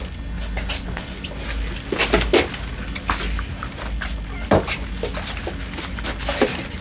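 Scattered clicks and knocks, the sharpest about two and a half and four and a half seconds in, over a low steady hum.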